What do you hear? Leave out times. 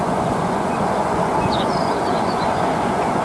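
A TE33AC diesel locomotive's 12-cylinder GEVO engine drones low and steady as the freight train approaches, with birds chirping now and then over it.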